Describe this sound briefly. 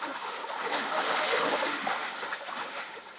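Water splashing and trickling, faint.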